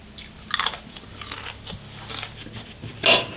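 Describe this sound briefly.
Kitchen prep: a knife cutting green beans against a plate and a vegetable peeler working a potato, heard as scattered small clicks and scrapes.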